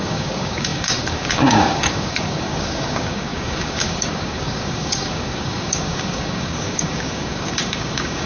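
Small metal exhaust fittings clicking and tapping against the exhaust port of a Honda CB750 engine as they are worked into place by hand, about a dozen sharp, irregular ticks. A brief low grunt comes about one and a half seconds in.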